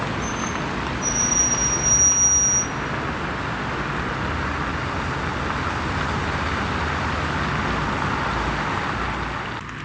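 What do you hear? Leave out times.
City street traffic noise: a steady wash of passing vehicles with a low engine hum.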